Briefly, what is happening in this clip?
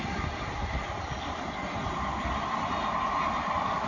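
Freight train of box wagons rolling past, hauled by a Class 66 diesel-electric locomotive.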